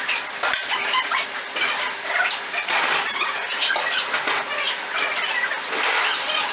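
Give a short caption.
Aquarium water sloshing and splashing as hands pull plants and stones out of a partly drained tank, in irregular bursts, with a few sharp clinks of stone against glass.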